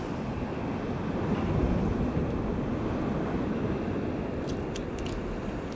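Steady wind rumble on the microphone on an exposed coastal rock shelf, with a few faint clicks about five seconds in.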